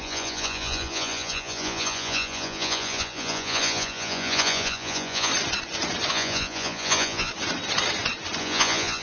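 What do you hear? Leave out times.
Automatic face-mask production machine running: a steady stream of mechanical clicks and clacks from its moving parts, over a faint low hum.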